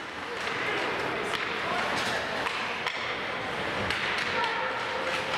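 Live ice hockey rink sound: skates scraping and hissing on the ice, with scattered sharp clacks and knocks from sticks, puck and boards, over a murmur of spectators.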